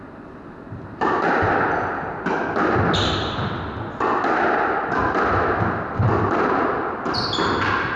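Squash rally: the ball cracks off rackets and court walls roughly once a second, each hit ringing briefly in the enclosed court, with a few short squeaks of court shoes on the wooden floor. The hits begin about a second in, after a quieter start.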